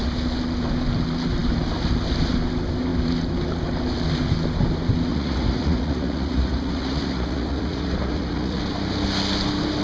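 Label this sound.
boat engine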